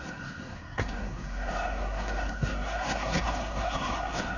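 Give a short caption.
Electric RC scale crawler's motor and geared drivetrain whining, wavering up and down in pitch as it crawls over grass and stones. A faint steady high tone runs underneath, and there are a few sharp clicks.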